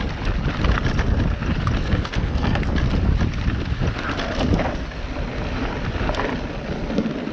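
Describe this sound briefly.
Mountain bike rolling over a stony dirt trail: steady tyre rumble and crunch on gravel with scattered clicks and knocks, and wind rushing across the microphone.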